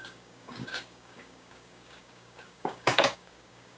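Light clicks and taps of plastic clamp arms being handled and screwed into a plastic tool holder: a few faint clicks early, then a louder quick cluster of clicks about three seconds in.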